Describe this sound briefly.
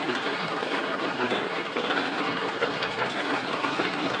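Heavy rain beating steadily on window glass, a dense patter of countless drops heard from the inside.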